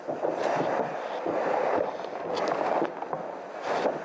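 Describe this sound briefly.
Interior of a burning house: a steady rush of noise, broken by many irregular crackles, pops and knocks.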